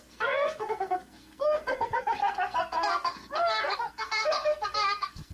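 Young child laughing hard while being tickled, in repeated bursts of high-pitched, breathless giggles.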